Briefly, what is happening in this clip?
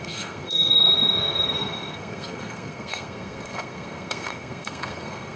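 Kitchenware handling while cake batter is poured from a ceramic bowl into a nonstick frying pan.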